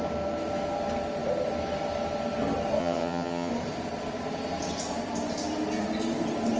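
Commercial front-loading washing machine turning a load of sheepskins in brown tannin water: a steady motor hum with water sloshing in the drum. A few faint ticks come in the second half.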